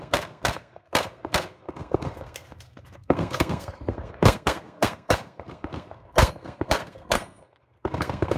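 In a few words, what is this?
pistol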